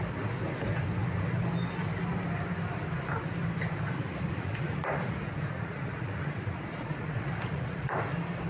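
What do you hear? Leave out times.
A wooden rolling pin rolls out thin samosa-patti dough on a marble slab, with a few sharp knocks of wood on stone, over a steady low background rumble.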